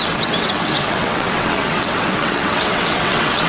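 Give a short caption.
A flock of baya weavers chirping: many short, high chirps and chattering calls, busier in a few clusters, over steady background noise.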